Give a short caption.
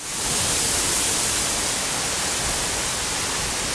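Steady outdoor noise hiss with an uneven low rumble underneath.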